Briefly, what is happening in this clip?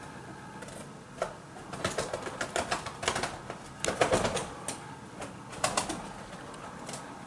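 Wood pigeons slapping each other with their wings in a territorial fight.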